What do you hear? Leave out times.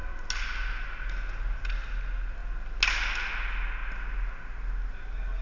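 Floor hockey sticks knocking against the ball and the gym floor during play: about six sharp clacks.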